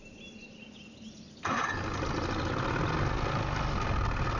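A 30-year-old two-stroke outboard motor starting: it catches suddenly about one and a half seconds in and keeps running steadily.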